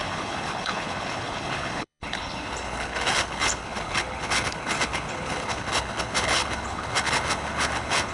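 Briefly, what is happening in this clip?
Rain-swollen woodland creek running steadily.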